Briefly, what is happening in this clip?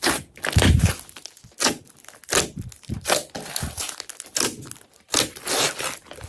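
Hands squeezing, folding and stretching glossy slime with small beads mixed in: rapid sharp clicks, pops and crackles as the slime is worked.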